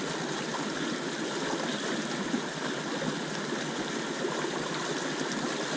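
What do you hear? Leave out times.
Steady rush of stream water running past.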